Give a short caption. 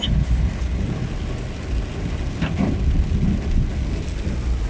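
A car driving on rain-soaked roads, heard from inside the cabin: a steady low rumble of engine and tyres on the wet road.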